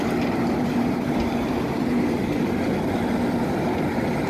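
A railway train's steady mechanical hum, with a low droning tone that fades in and out every second or so.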